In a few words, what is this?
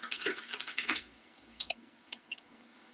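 keyboard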